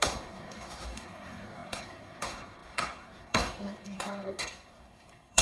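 A spoon stirring a thick stew in a stainless steel pot, knocking and clinking against the pot's side about six times at uneven intervals, the loudest knock near the end.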